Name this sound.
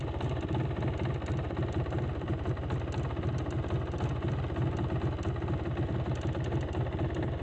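motorcycle engine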